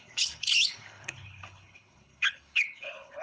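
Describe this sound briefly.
Long-tailed shrike singing a fast, chattering run of sharp high notes and trills, broken by a few short pauses.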